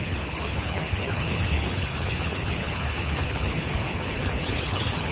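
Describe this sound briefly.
Heavy monsoon rain pouring down on a waterlogged street with traffic, a steady dense hiss.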